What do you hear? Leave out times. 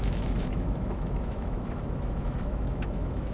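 Rain striking a car's windshield and roof as many separate sharp ticks, over a steady low rumble of the car driving and wind.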